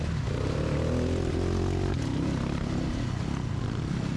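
Dirt bike engine running as it rides down a rocky trail, its pitch rising and falling with the throttle in the first two seconds and then steadier, over a steady rushing hiss.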